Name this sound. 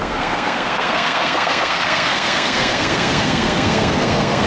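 waves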